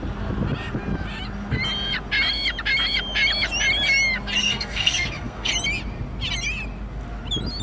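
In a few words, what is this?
geese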